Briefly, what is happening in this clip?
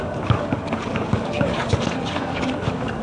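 Outdoor pickup basketball game: scattered sharp knocks of the ball and players' feet on the concrete court.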